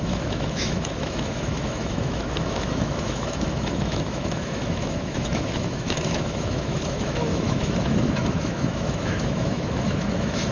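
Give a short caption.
Wind rushing over the microphone of a camera riding along on a moving bicycle: a steady low rumble, with a few faint clicks.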